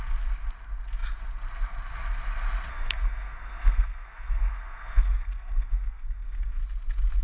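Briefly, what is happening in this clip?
Wind buffeting a helmet-mounted action camera's microphone in a loud, constant low rumble, over the rattle and crunch of mountain bike tyres rolling fast down a gravel trail. Short high squeaks come and go throughout.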